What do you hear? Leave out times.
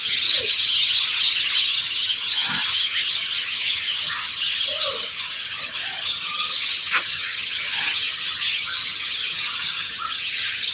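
Steady high chatter of many small caged birds chirping together, with scattered short separate calls and a couple of sharp clicks.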